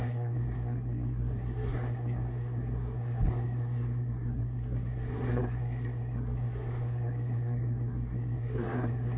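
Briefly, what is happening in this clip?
Dishwasher running a wash cycle, heard from inside the tub: a steady hum of the circulation pump under the hiss of spraying water. A handful of sharp knocks stand out over it.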